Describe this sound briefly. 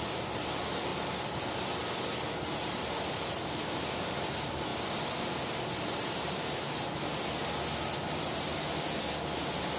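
Airless paint sprayer's gun spraying dispersion paint through a 525 tip.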